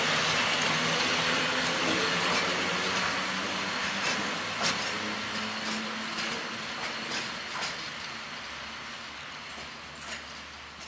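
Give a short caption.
PKP class EP07 electric locomotive EP07-338 passing at low speed: the running noise of wheels and machinery swells as it approaches and fades as it moves away.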